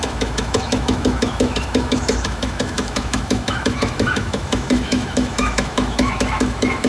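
Stiff-bristled stencil brush pounced up and down on a stencil: a steady run of faint, dry taps, several a second.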